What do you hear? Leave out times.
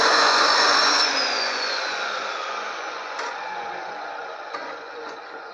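Bosch abrasive cut-off saw (chop saw) cutting steel with a steady high whine.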